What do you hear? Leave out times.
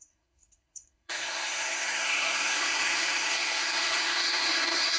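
A few light clicks.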